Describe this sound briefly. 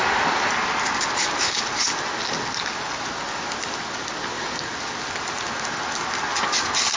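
A Mini Rex rabbit biting into and chewing a hand-held apple: crisp crunches come in short clusters several times, over a steady faint hiss.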